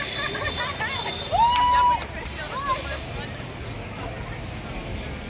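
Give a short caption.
Busy street ambience: people talking and the low rumble of vehicles.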